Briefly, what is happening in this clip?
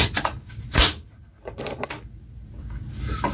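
Irregular clicks, rattles and knocks of plastic and metal as a KOBB KBZ90 electric nail and staple gun is handled and staples are loaded, its magazine slid open and closed.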